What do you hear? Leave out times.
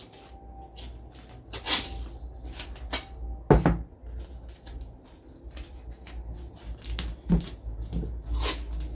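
Masking tape being pulled off its roll and torn: a dozen or so short, sharp rips and crackles at uneven intervals, over a steady low hum.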